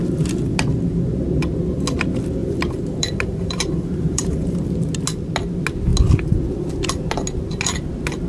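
Small metal clicks and clinks at irregular intervals, two or three a second, as hand wrenches work the top nut of a rear shock absorber, the shaft held so it doesn't turn. A dull thump comes about six seconds in, over a low steady rumble.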